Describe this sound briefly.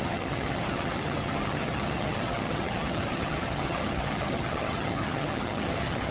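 Waterfall running: a steady, unbroken rush of falling water.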